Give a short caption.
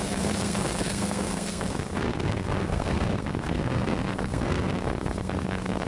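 HMF S550 hexacopter's six electric motors and propellers humming steadily, heard from the camera on board, with wind buffeting the microphone.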